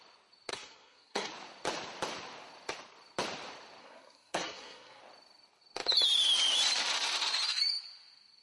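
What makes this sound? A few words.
fireworks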